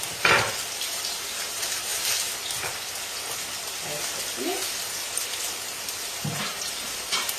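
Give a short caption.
Diced potatoes sizzling steadily in oil in a frying pan, with a few short knocks on the worktop.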